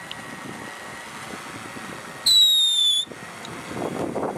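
Firework mounted on a hovering drone spraying sparks with a hiss over the drone's propeller hum. About halfway through, a loud whistling firework shrieks for under a second, falling slightly in pitch. A rougher crackling rush builds near the end.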